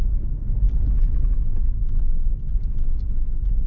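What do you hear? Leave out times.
A car driving, with a steady low rumble of engine and tyres and scattered knocks and rattles.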